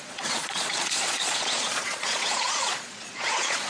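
Small electric 1/18-scale RC truggy driving over a mulch bed, its motor and gear drivetrain buzzing as the throttle is worked. The buzz runs for most of the first three seconds, stops briefly, then comes back in a shorter spurt near the end.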